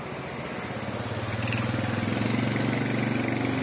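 A small motorcycle engine running as it comes closer, growing louder from about a second in and holding steady near the end.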